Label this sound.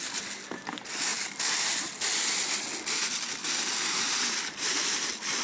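plastic wrap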